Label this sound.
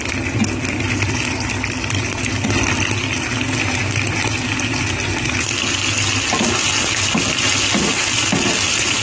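frying food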